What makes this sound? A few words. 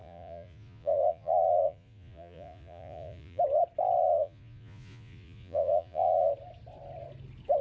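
dove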